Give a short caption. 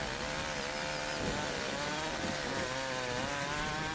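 Chainsaw engines running and cutting, the pitch rising and falling as they rev.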